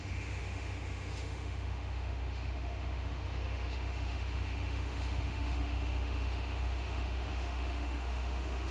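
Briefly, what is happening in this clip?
Train running at a station platform.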